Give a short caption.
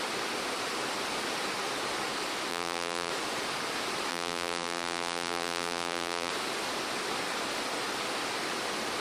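Waterfall's steady rushing of falling water, unbroken and even throughout.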